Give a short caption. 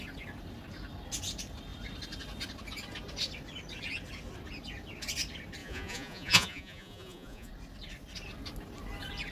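Squares of Cadbury Dairy Milk chocolate being snapped apart and handled, giving scattered sharp snaps and small clicks.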